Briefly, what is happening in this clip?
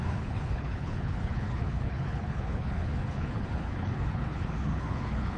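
Street traffic noise: a steady low rumble of passing vehicles.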